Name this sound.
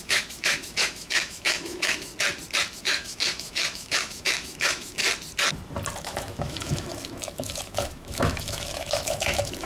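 salt grinder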